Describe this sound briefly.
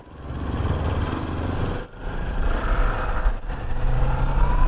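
Kawasaki Z400 parallel-twin motorcycle riding away with engine and wind noise.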